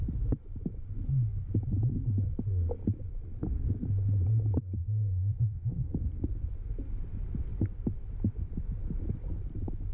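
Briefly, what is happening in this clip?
Muffled sound of water around a camera microphone held under water: a loud low rumble and throb, with many small clicks and crackles scattered through it.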